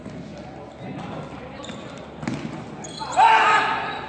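Sneakers squeaking and feet thudding on a sports-hall floor as players run, echoing in the large hall. Near the end comes a short, loud shout from a nearby player.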